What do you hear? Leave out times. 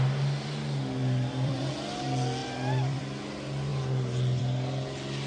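Pickup truck's engine revving hard and held at high revs, pitch wavering up and down, during a burnout with the rear tires spinning against the pavement.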